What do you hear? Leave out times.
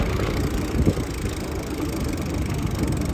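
Wind rumbling on the microphone during a bicycle ride, a steady low buffeting.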